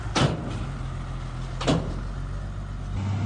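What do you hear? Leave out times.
Komatsu D20P bulldozer's diesel engine running.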